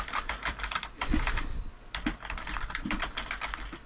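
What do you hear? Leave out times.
Typing on a computer keyboard: an irregular run of quick keystrokes as a line of text is entered.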